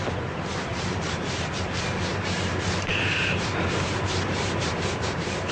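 Hands rubbing and shaping wet clay on a turning potter's wheel, a quick, even rhythm of rubbing strokes.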